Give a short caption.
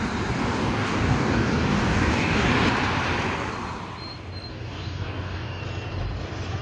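Heavy diesel trucks, Hino ten-wheelers towing trailers, drive past close by. The engine rumble and tyre noise swell and fade with each pass over several passes, with abrupt changes in between.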